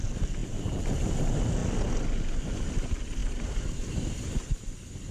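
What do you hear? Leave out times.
Wind noise on the microphone and the rumble and rattle of a 27.5-inch full-suspension mountain bike's tyres and frame over a dirt downhill trail at speed.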